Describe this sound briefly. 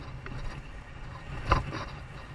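Steady low rumble of a running vehicle.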